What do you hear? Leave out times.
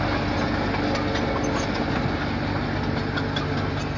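Diesel engine of heavy construction machinery running steadily, with scattered short sharp clicks over it.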